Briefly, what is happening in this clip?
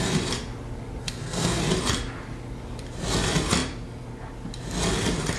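A utility knife scoring sheetrock along a metal straightedge.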